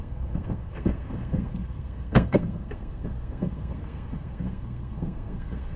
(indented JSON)
{
  "title": "Washington St, Newport, RI, USA - Maritime Sounds, Newport",
  "date": "2019-08-31 09:30:00",
  "description": "Recorded on the boardwalk over the water.\nZoom H6",
  "latitude": "41.49",
  "longitude": "-71.32",
  "altitude": "1",
  "timezone": "America/New_York"
}